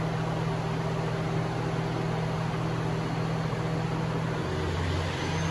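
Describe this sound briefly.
1250 kVA diesel generator set running with no load, a steady low drone.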